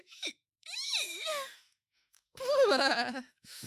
AS086508 disdain
voice of user AS086508
aversion, contempt, despisement, despite, despitefulness, disdain, disgust, female, human, loathing, repugnance, repulsion, revulsion, scorn, vocal, voice, woman, wordless